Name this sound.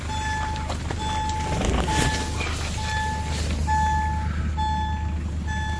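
van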